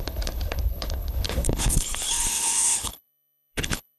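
Crackling noise with scattered sharp clicks over a low rumble. About two seconds in a pitched tone with overtones joins it, and everything cuts off suddenly about three seconds in, with one short burst of noise near the end.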